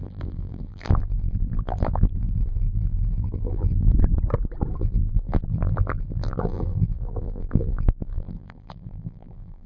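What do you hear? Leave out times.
Sea water splashing and slapping around a kayak hull, with wind buffeting the microphone and scattered knocks.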